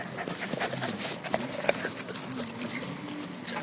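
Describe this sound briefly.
A Rottweiler chewing an apple: faint, scattered crunches and clicks of its jaws, with a dog panting.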